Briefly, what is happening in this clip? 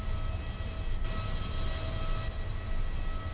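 Steady whine of a parked jet airliner over a constant low rumble, with no rise or fall in pitch.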